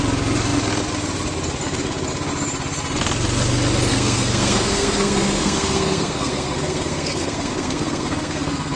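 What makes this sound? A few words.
go-kart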